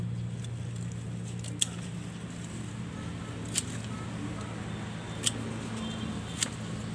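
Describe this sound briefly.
Hand pruning shears snipping through tree roots.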